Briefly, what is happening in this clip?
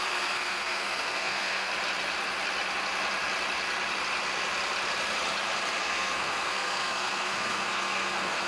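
Heavy diesel engines of John Deere tractors and a semi truck running steadily as the tractors push and pack corn silage on the pile.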